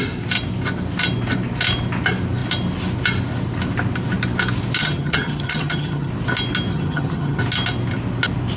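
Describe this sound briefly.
Metal hand tools clinking and clicking against a steel bolt and bracket while a bolt is worked in by hand, in irregular clusters, over a steady low hum.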